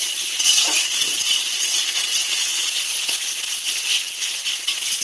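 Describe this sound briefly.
Eggs sizzling steadily in hot oil in a kadai, with scattered sharp clinks and scrapes as a metal spatula stirs them against the pan now and then.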